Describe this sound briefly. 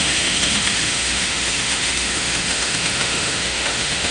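Märklin HO Class 23 model steam locomotive running, its electric motor and gears giving a steady mechanical whir as it rolls along the metal track.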